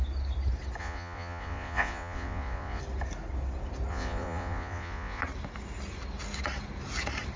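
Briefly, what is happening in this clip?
Kitchen knife slicing red peppers on a wooden cutting board.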